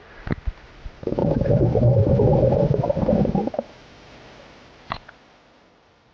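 Waterproof camera dunked in the sea: a couple of seconds of loud, muffled water rushing and bubbling over the microphone housing. There is a sharp knock about half a second in and another near five seconds.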